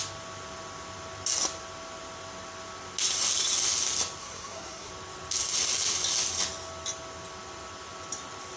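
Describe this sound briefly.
Stick (arc) welding on thin steel strip.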